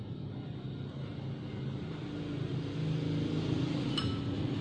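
Steady low engine rumble of a passing vehicle that swells about halfway through. About four seconds in, a metal spoon clinks once against a ceramic bowl with a short ring.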